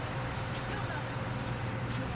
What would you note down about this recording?
equipment used: Marantz PMD670 recorder with 2 Audio Technica Pro31, Construction at Concordia's Hall Building